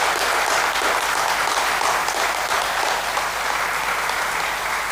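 Congregation applauding: a faint patter of many hands clapping, thinning out after about three seconds.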